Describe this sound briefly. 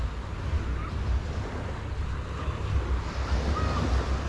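Small surf breaking and washing up on a sandy beach as a steady rushing wash, with wind buffeting the microphone as a constant low rumble underneath.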